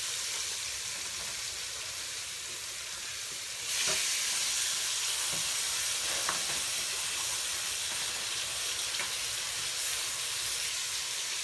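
Seasoned pork steaks sizzling in hot oil in a nonstick pan as they brown. The sizzle steps up louder about three and a half seconds in, with a few light clicks from kitchen tongs handling the meat.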